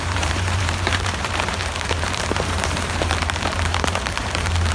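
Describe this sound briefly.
Steady rain falling, with many separate drops tapping sharply, some of them on a tarp. A low steady rumble runs underneath.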